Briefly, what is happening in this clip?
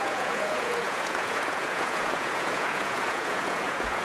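Audience applauding steadily.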